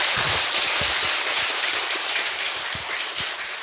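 Audience applauding in a hall, a dense even clatter of clapping that slowly dies away.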